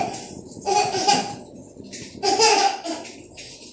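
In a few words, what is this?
child laughter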